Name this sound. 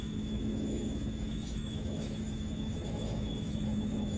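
background noise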